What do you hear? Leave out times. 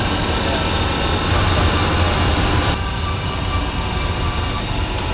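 Engine drone and gravel-road noise heard from inside a bus driving on an unpaved road, with a steady low rumble and small rattles and clicks.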